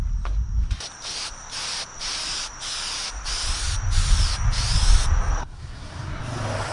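Rust-Oleum aerosol spray-paint can spraying in a run of short hissing bursts, about two a second, for some four seconds. It stops abruptly, then gives one more brief burst at the very end; the can is spitting and working only intermittently. A low rumble runs underneath.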